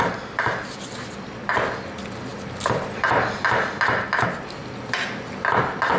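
Chef's knife chopping cooked lobster meat on a wooden cutting board: uneven runs of sharp knife-on-wood taps, a few a second, with short pauses between runs.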